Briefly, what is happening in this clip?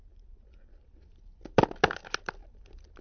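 A person biting and chewing a lump of edible clay: steady small chewing clicks throughout.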